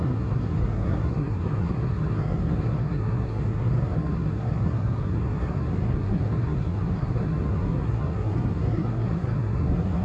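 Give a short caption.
Cabin noise of an Airbus A319 in flight, heard from a seat over the wing: a steady, deep drone of the jet engines and rushing air, with no change in level.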